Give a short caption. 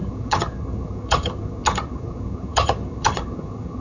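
Computer keyboard keystrokes: sharp single clicks and quick pairs, irregular and sparse, with short pauses between runs.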